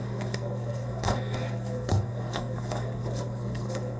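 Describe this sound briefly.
Hockey trading cards being flipped through and set down by hand, with four short, sharp card snaps over a low steady hum.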